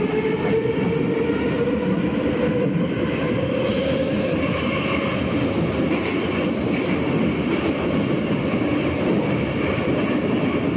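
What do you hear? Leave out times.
Metro train heard from inside the passenger car.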